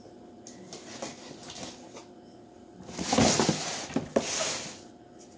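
A cardboard box being cut open with a knife and its flaps torn: faint scraping at first, then two loud rasping tears a little past the middle.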